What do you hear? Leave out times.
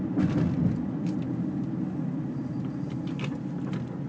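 Road noise of a moving car heard from inside the cabin: a steady low rumble of tyres and engine.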